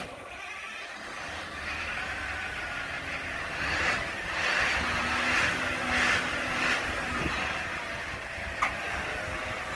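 Caterpillar 725C articulated dump truck's Cat C9.3 diesel engine running. It comes in abruptly at the start and grows louder over the first few seconds, with a faint whine over the engine noise.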